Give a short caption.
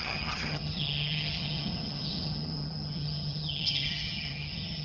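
Insects buzzing in woodland: a steady high drone throughout.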